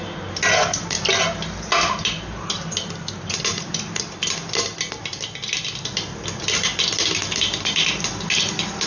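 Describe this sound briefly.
Mustard seeds crackling and popping in hot oil in a pressure cooker, a rapid irregular patter of sharp pops as the tempering splutters.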